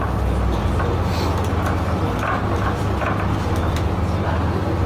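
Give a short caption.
Metal clicks and clinks of the compression tester's hose and fitting being handled on the engine, as the gauge is moved between cylinders during a cold compression test. A few scattered clicks.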